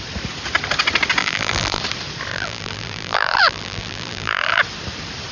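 Parrots calling: a rapid rattling chatter lasting about a second, then two short, harsh squawks about a second apart.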